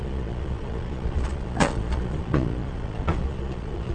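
Passenger train rolling out of a station, heard from an open coach door: a steady low rumble of wheels on track, with three sharp clacks over rail joints about three-quarters of a second apart, the first the loudest.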